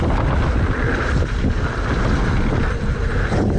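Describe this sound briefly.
Wind rushing over the microphone and knobby tyres rumbling on loose, packed dirt as a Santa Cruz V10 downhill mountain bike runs fast down a jump line, with a few sharp clatters from the bike over bumps.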